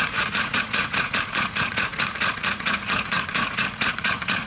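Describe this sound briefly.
Homemade compressed-air engine with a brass cylinder and valve, running on a hose air supply.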